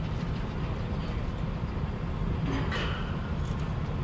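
A steady low rumble with no clear engine note, with a short faint knock about three seconds in.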